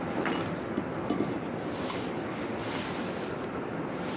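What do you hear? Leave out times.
Metal profile bars of a solar-panel mounting stand being handled on a wooden table.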